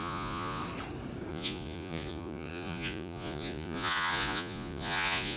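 Close-up eating sounds: a few small mouth clicks, then biting into and chewing a toasted sandwich of fried eggs, croquettes and provolone cheese, with two loud crunches about a second apart in the second half.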